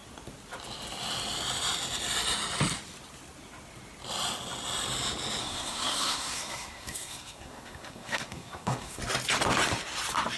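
Craft knife blade drawn through a paper stencil sheet on a cutting mat: two faint scratchy cuts of two to three seconds each, then a few light ticks and paper rustles as the sheet is moved.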